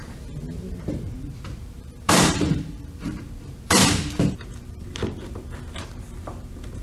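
Electric staple gun firing twice, about a second and a half apart, driving staples through canvas into a wooden stretcher bar. A few lighter clicks of handling follow.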